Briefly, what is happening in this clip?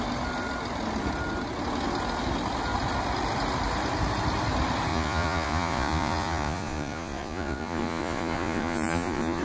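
Mercedes-Benz Axor 3236 concrete mixer truck's diesel engine idling, a dense rumble whose level rises and falls gently.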